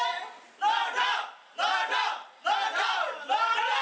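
A group of voices shouting together in unison, four short falling cries about a second apart: a chorus of ceremonial shouts.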